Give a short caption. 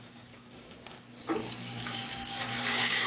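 A few faint clicks over near silence.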